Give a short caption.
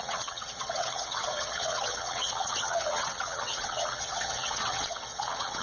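Tap water running steadily from a faucet in a thin stream, splashing into cupped hands and onto a small bird bathing in them.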